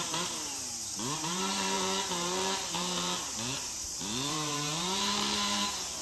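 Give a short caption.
Two-stroke brush cutter with a nylon-cord head cutting grass.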